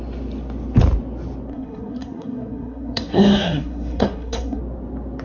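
A sharp knock on the tabletop about a second in, then a short vocal sound falling in pitch with a breathy exhale a little past halfway, followed by a click and a few light ticks of things being handled at the table.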